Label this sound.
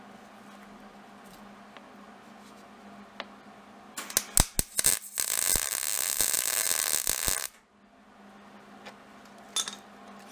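MIG welder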